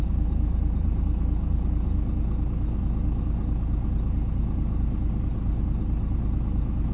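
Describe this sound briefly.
Diesel engine of a KK-MJ26HF small route bus idling steadily.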